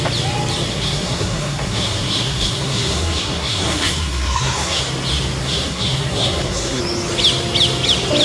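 A bird calling over and over: runs of short, high, falling notes, about four a second, broken by brief pauses, over a low steady hum.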